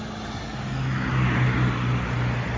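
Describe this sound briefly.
Motor vehicles passing on a road.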